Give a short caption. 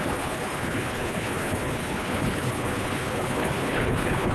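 Handheld air plasma cutter cutting through steel plate.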